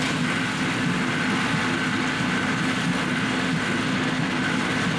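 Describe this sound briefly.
John Deere 5055D tractor's diesel engine running steadily as it pulls a John Deere 348 small square baler, the baler's pickup and plunger working through windrowed timothy hay.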